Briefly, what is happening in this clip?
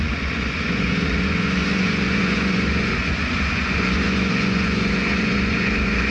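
Yamaha R1's inline-four engine running under way. Its note holds fairly level for stretches and changes in steps several times, with a steady rushing noise underneath.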